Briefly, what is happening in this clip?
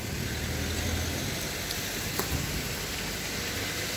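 Outdoor city street ambience: a steady low rumble of distant traffic and wind.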